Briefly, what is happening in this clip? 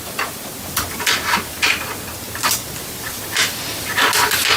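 Laptop keyboard keys clicking under typing: a few scattered keystrokes.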